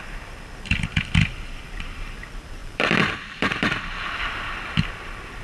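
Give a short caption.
Fireworks going off.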